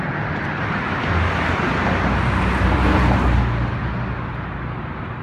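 Road traffic on the bridge: a vehicle passes, its tyre and engine noise swelling with a low rumble to a peak about three seconds in and then fading.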